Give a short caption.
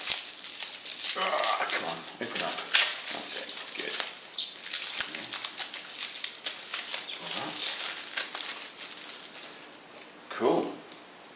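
Plastic packaging wrap being crinkled, pulled and torn off a bike light by hand: a continuous dense crackling and rustling.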